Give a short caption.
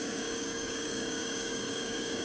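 Novete VT-DH003 cordless handheld vacuum cleaner running steadily: an even motor whine with a rush of air and several constant high tones.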